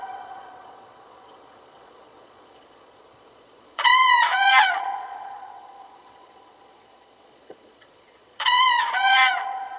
Vyzuonos, Lithuania, the cranes
the cranes in the area of river Sventoji. recorded with diy parabolic mic
Utenos apskritis, Lietuva, 26 March 2020